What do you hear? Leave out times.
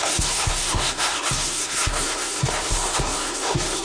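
Fingers rubbing cooking oil over the inside of a cut-open cardboard milk carton: a dry rubbing and scuffing of the carton walls, with many small knocks as it is handled.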